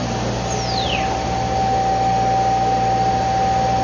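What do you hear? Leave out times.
CNC router spindle running and cutting a wood panel, a steady whine over the hum of the dust extraction.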